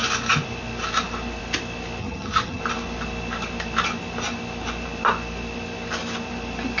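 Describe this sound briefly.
Metal spoon scraping seeds and stringy pulp out of a halved butternut squash.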